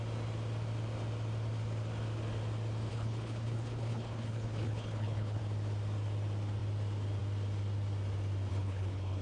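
Light aircraft's piston engine and propeller running with a steady drone while coming in to land on a grass strip. The engine note drops a little in pitch near the end.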